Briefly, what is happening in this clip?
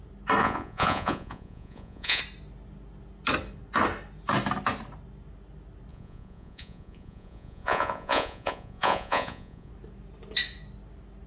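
Small glass serving dishes set down and shifted on a ceramic platter, giving a series of sharp clinks and knocks in several short clusters.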